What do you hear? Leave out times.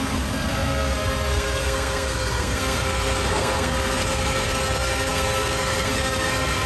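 DJI Mini 3 Pro drone's propellers spinning up and flying.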